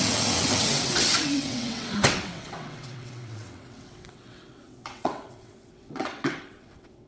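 A vacuum cleaner's motor switched off and winding down, its pitch falling steadily over two or three seconds as the running noise fades. A few light knocks and clatters follow.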